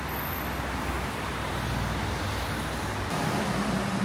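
City street traffic: a steady wash of road noise, with a vehicle engine's low hum growing louder near the end.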